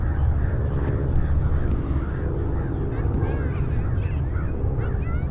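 Birds calling with many quick rising and falling chirps from about halfway through, over a steady low rumble.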